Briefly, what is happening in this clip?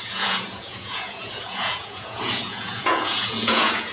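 A metal spatula scraping and stirring pieces of liver on a hot iron tawa, over a low frying sizzle.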